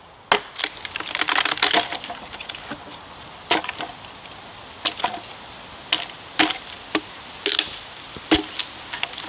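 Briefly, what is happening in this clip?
Axe blows chopping into a log to hew it flat, each a sharp knock, with the wood cracking and splintering at a few of the heavier blows.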